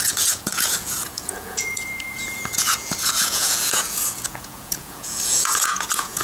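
Metal teaspoon scraping and clicking against a small plastic yogurt cup, with close-up mouth sounds of eating yogurt off the spoon. The sharpest clicks bunch together near the end.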